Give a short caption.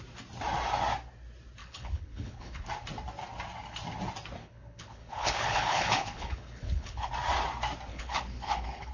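A remote-control toy bunny's small motor whirring in spells that start and stop.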